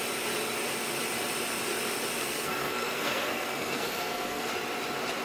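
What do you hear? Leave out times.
PVC pipe extrusion line running: a steady, loud mix of machine hum and hiss from its motors, pumps and fans, with several steady whines.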